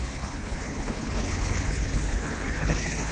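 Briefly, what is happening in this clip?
Road traffic.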